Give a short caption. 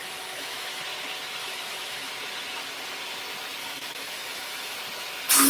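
Table saw running with its blade spinning while cutting aluminum plate.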